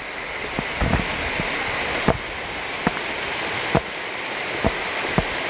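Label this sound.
waterfall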